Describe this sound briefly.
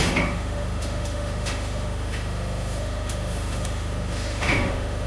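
A window frame knocking and thudding against its steel opening as it is pushed and settled into place.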